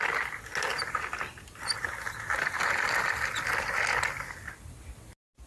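Plastic wheels of a baby walker rolling and rattling over dry, gravelly dirt in a few pushes, with small clicks and scrapes.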